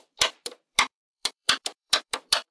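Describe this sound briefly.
Small magnetic balls clicking sharply as they snap together, one at a time and in quick runs. Between the clicks come several longer rattling, scraping stretches.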